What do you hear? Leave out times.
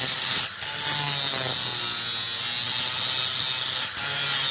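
Handheld angle grinder running against a steel machete blade, grinding its edge: a steady high whine with grinding noise, broken by several brief gaps.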